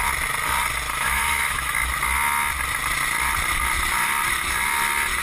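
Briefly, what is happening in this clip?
Small dirt bike engine running while riding along a dirt trail, heard from a camera mounted on the bike.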